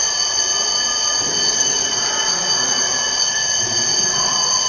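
Drill alarm sounding continuously: a steady high-pitched ringing tone that does not change, over a low, uneven background din.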